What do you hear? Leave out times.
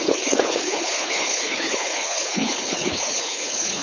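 Steady outdoor insect chorus, crickets chirring without a break, with a faint low rumble now and then.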